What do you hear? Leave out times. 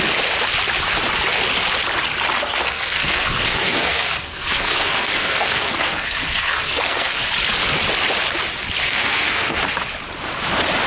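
Wind on the microphone mixed with water rushing and splashing along a Ranger 23 sailboat's hull under sail, the noise rising and falling in uneven surges.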